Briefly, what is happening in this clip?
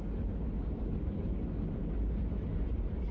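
Airbus A320 cabin noise while taxiing: the engines at low taxi thrust and the aircraft rolling on the taxiway give a steady low rumble, heard from a window seat beside the wing.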